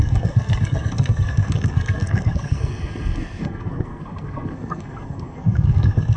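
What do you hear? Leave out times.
Underwater sound picked up inside a camera housing: a scuba diver's breathing.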